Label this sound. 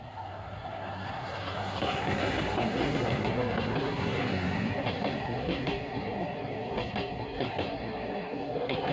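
train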